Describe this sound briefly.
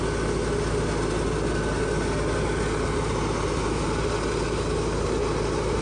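Tractor engine running steadily, driving a wheat thresher; a continuous even machine drone.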